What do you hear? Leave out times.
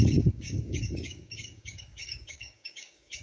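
A squirrel squeaking continuously.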